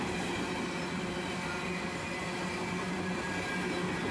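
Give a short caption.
CSX freight train of open-top coal hopper cars rolling past, a steady rumble of steel wheels on rail with a continuous low hum.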